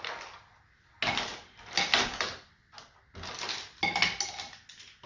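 Dried oregano rattling in a spice jar as it is shaken and tapped over a slow cooker crock, in several short bursts, the loudest about one and a half seconds in.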